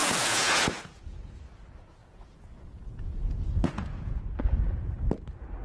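Fireworks: a loud rushing hiss lasting about a second that ends in a sharp bang, then three sharp bangs a few seconds later, spaced about one and a half seconds apart.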